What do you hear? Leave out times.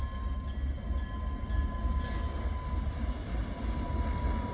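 Diesel switcher locomotive's engine rumbling as it slowly pulls a passenger train past.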